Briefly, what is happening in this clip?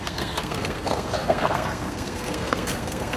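Kick scooter rolling along an asphalt path.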